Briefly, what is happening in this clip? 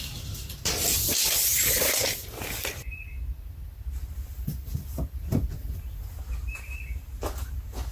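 Clothing rustling against the microphone.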